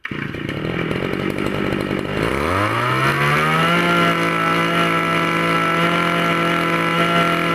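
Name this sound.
brush cutter engine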